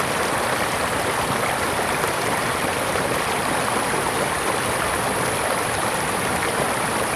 Bird sounds, In the middle of the river, Sound of water
Zoom H2n MS+XY